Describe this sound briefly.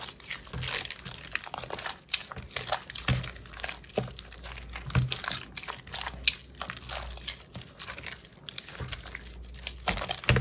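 Slime mixed with air-dry clay and fishbowl beads being squeezed and pressed by hand: a dense run of small crunching clicks and crackles, with a few louder pops now and then.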